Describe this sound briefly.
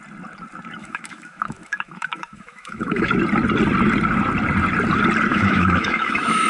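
A scuba diver breathing through an open-circuit regulator underwater.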